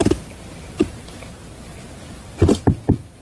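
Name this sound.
puppy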